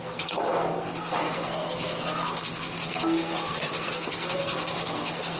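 Round steel sieve shaken by hand over a steel plate, sifting ground beaten-rice and roasted-gram flour: a fast, even rattle and rasp of flour across the mesh. A louder rustle comes about half a second in. The sifting catches coarse grains that would spoil the chakli.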